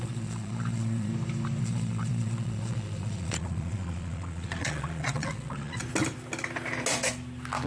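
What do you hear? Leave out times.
Liquid nitrogen boiling in a stainless steel bowl around a freshly immersed Line-X swatch and phone.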